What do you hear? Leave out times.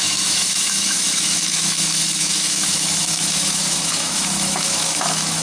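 Yellow pounded spice paste sizzling as it fries in hot oil in an aluminium pot, with a metal ladle stirring and scraping it and a few light taps.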